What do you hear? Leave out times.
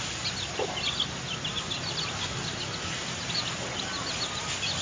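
Hen clucking while her chicks peep with many short, high chirps, over a steady high hiss.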